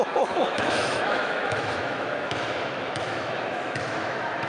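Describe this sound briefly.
Basketball bouncing on a sports-hall floor during a game, amid echoing voices and general hall noise.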